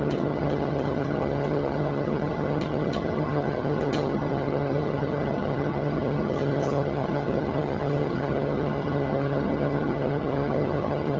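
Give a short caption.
Double-decker bus heard from inside the upper deck: a steady drone of engine and road noise with occasional clicks and rattles.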